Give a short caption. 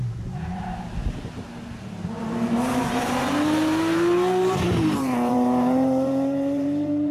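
BMW M3 E36 rally car's straight-six engine at full throttle.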